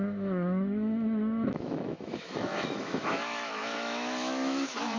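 Mk2 Ford Escort rally car's engine running at high revs through a corner, the pitch wavering with the throttle. After a break and a brief uneven patch, a second rally car's engine runs at high revs, its pitch climbing slowly.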